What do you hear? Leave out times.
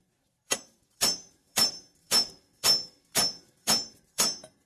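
Hammer blows on steel on the steering linkage of an Isuzu Giga truck, each strike ringing sharply.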